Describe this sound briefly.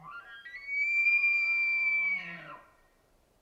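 Rutting bull elk bugling.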